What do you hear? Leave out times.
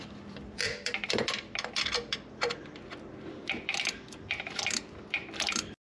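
Irregular metallic clicks and clinks of a wrench working a 10 mm nut and bolt loose under an ignition coil.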